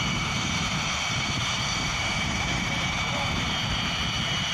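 Blue Angels A-4 Skyhawk jets, each powered by a J52 turbojet, running on the runway: a steady high whine over a low rumble that holds level throughout.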